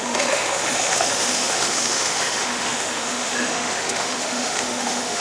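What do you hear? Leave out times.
Fountain drink dispenser pouring soda into a cup.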